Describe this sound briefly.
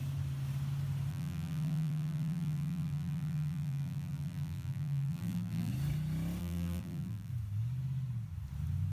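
Lifted pickup truck engines revving hard through mud holes, the pitch climbing and falling again and again as the throttle is worked.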